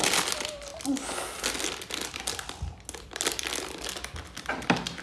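Plastic wrapper of a toy blind bag being handled and squeezed, crinkling in irregular crackles, with a short lull about three seconds in.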